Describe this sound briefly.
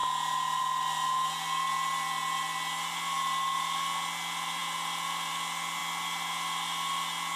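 Dumore sensitive drill press's brushed electric motor running with a steady high whine.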